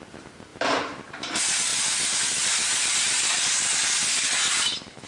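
Aerosol cleaner can spraying onto the transmission pan, with a short burst about half a second in and then a steady hiss lasting about three seconds.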